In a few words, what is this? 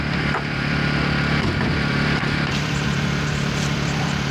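engine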